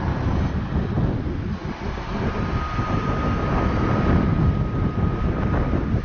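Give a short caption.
Kaabo Wolf Warrior X Pro+ electric scooter being ridden.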